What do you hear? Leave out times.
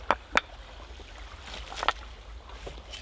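Camping gear being handled at an open backpack: scattered clicks, knocks and rustles, over a steady rush of flowing stream water.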